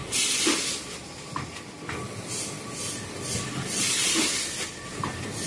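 Automatic vertical form-fill-seal packaging machine cycling: repeated bursts of air hissing from its pneumatic cylinders, with sharp mechanical clicks between them.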